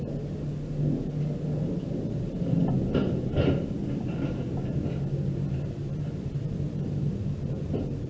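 Steady low rumble with a low hum, background room or equipment noise; two short, louder sounds a little after three seconds in.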